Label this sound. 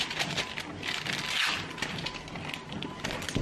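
plastic bag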